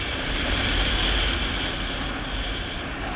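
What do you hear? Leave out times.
Kawasaki Ninja 650's parallel-twin engine and wind rush on the camera microphone while riding.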